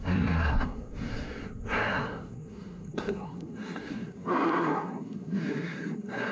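A man breathing hard and fast, a quick run of gasping breaths roughly one every half second to a second, from the strain of dragging a heavy log by hand. A single sharp click sounds a little after the middle.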